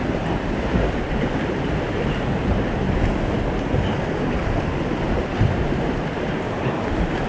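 Swollen, fast-flowing river rushing steadily, the brown water breaking white around a jetboat held in the current.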